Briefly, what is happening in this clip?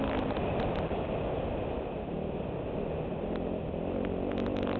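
Four-stroke dirt bike engine running hard at racing speed, heard from a helmet-mounted camera.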